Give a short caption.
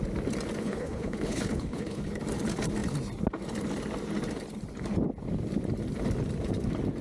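Wind buffeting the microphone and tyres rumbling on a dirt trail as a mountain bike descends at speed, with scattered clicks and rattles from the bike over bumps.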